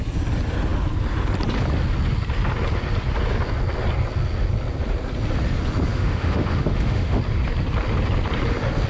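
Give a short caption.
Wind buffeting the microphone over the rumble of a mountain bike descending dirt singletrack at speed, with tyres on the dirt and frequent small rattles and knocks from the bike over bumps.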